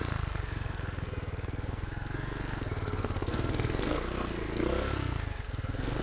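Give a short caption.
Trials motorcycle engine running at low revs with repeated short throttle blips, each a quick rise and fall in pitch, as it is ridden slowly down a steep, rocky slope.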